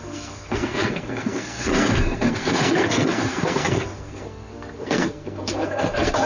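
Hands handling small RC kit parts and their packaging: a stretch of rustling and clattering about two seconds in, then a few light clicks and knocks.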